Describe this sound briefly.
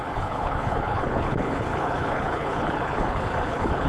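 Motorcycle riding over a rough dirt and gravel track.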